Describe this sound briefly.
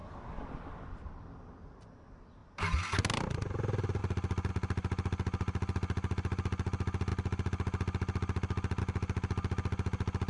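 Bajaj Dominar 400's single-cylinder engine, muffler removed, started from cold.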